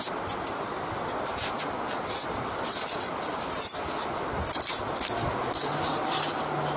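Thin sheet-metal pieces of a camping-stove windbreak and pot holder clicking, tapping and scraping as they are fitted together by hand, in irregular light knocks.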